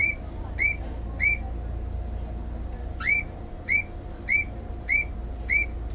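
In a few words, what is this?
chirp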